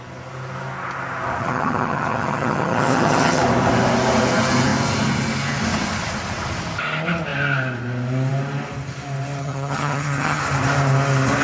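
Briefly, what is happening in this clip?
Rally car engines revving hard as cars drive past one after another, the pitch climbing and dropping with the throttle and gear changes.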